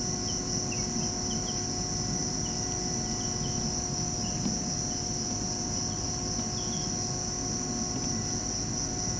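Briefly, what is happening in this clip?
Steady high-pitched insect chorus.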